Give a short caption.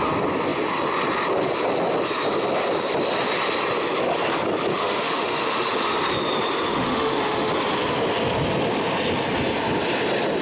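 Jet airliner flying past, its engine whine creeping up in pitch.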